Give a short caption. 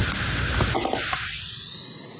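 Long acrylic nails clicking and tapping against hard plastic makeup compacts and an ornate hand mirror, with scraping and rustling as the pieces are picked up and turned.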